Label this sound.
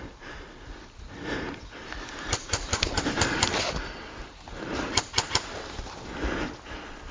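footsteps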